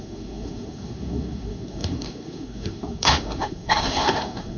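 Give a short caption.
Plastic action figures and their small plastic weapons being handled and fitted together: scattered clicks, taps and short scrapes of hard plastic.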